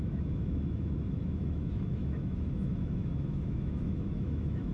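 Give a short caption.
Steady cabin noise of a Boeing 737-900 airliner on approach, heard from a seat beside the wing: a deep, even rumble of the CFM56 turbofan engines and rushing airflow, with a faint steady high tone above it.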